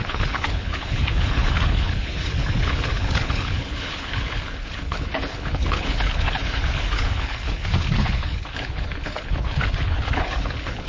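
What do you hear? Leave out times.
Wind rumbling on the microphone of a moving mountain bike, with the tyres crunching and the bike rattling over a rocky dirt trail as a steady run of small clicks and crackle.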